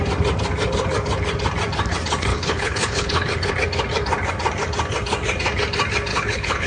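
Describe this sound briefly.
Electric chaff cutter running, its flywheel blades chopping hand-fed green grass and stalks.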